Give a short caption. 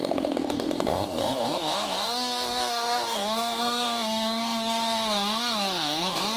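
Chainsaw cutting into the trunk of a very large tree, the engine at high revs with its pitch wavering as the chain bites.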